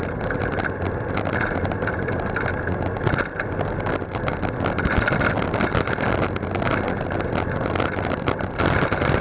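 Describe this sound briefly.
Riding noise from a moving bicycle picked up by a handlebar-mounted camera: a steady rushing of wind and tyre noise, with frequent small knocks and rattles from bumps in the road.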